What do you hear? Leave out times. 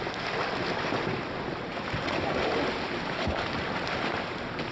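Pool water splashing and sloshing around a whitewater kayak as it rolls and flips, with many short sharp splashes over a steady churning of water.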